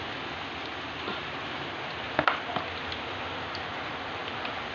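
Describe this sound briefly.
Steady hiss of heavy rain together with corn fritters deep-frying in a wok of hot oil.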